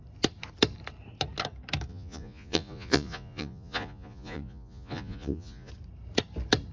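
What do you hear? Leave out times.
Metal hand tools clicking and clacking while lug nuts are tightened with a ratchet and torque wrench.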